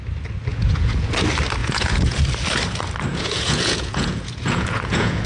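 Dry palm fronds rustling and crackling as they are pressed down and arranged by hand, with irregular sharp snaps of brittle leaf and stem.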